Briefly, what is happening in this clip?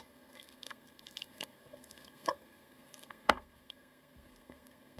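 Borax slime being squeezed and kneaded by hand in a ceramic bowl: irregular sticky clicks and pops.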